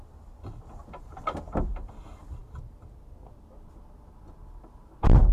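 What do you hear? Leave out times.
A few knocks and rustles.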